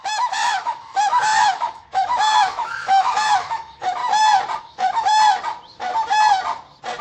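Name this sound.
crane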